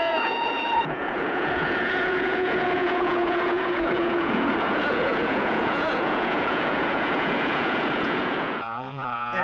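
A train horn sounds briefly at the start, then a train passes over the rails with a steady, even noise lasting about eight seconds.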